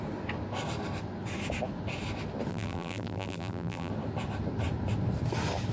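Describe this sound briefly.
Felt-tip marker scratching on paper in quick back-and-forth strokes, colouring in a drawing.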